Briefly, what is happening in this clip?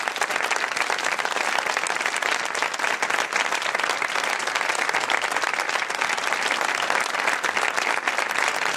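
A theatre audience applauding steadily for the cast's curtain call: dense, continuous clapping with no pause.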